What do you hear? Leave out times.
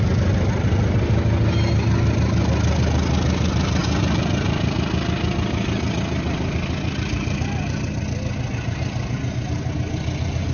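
GE CC203 diesel-electric locomotive running with a steady low engine drone as it pulls its passenger coaches past. The drone gradually fades as the locomotive moves away and the coaches roll by.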